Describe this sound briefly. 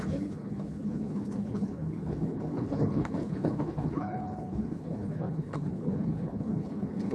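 Passenger train heard from inside the carriage while running: a steady rumble of wheels on rails with fine clicking, and indistinct voices in the carriage.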